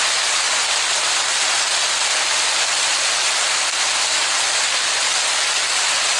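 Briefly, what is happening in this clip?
Heavy rain falling steadily on wet rock: an even, unbroken hiss of splashing drops.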